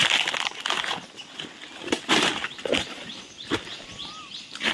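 Footsteps crunching through dry fallen bamboo leaves and twigs: several uneven steps, each a short crackle of litter underfoot.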